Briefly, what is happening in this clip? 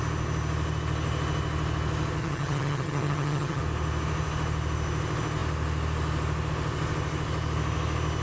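A boat's engine running steadily, a loud, even low drone with no change in speed.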